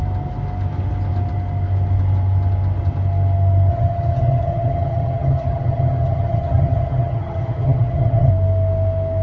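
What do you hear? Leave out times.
Inside a rubber-tyred Sengkang LRT car (Mitsubishi Crystal Mover) in motion.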